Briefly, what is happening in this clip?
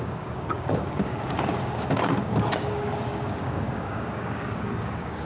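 Steady background hum with a few short clicks and knocks as the EV fast charger's connector and cable are handled in their holster.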